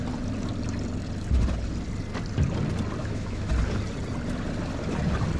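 Steady boat-at-sea noise, with wind and water against the hull, broken by a few short low thumps.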